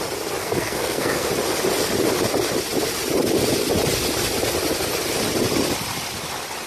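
Wind buffeting the microphone in uneven low gusts, over a faint steady rush of water spilling past a dam's spillway gate. The gusts ease a little near the end.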